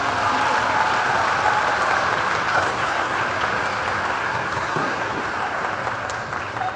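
Audience applauding, a steady clapping that dies down near the end.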